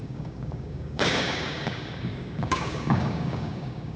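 Badminton racket hitting a shuttlecock, two sharp hits about a second and a half apart, each ringing out in the echo of a large gym hall, with a duller knock between.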